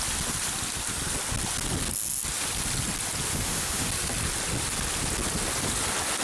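Wind buffeting the microphone over the steady rush of water along a small sailboat's hull under sail, with a brief high hiss about two seconds in.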